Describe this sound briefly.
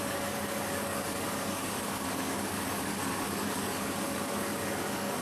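Front-loading washing machine running with a steady mechanical hum, with a few sharp clicks.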